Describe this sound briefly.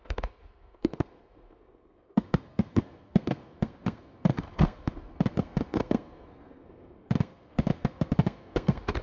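Fireworks display.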